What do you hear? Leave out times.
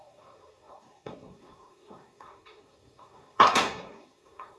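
Pliers and hands working on a plastic electric instant shower head: scattered small clicks and knocks.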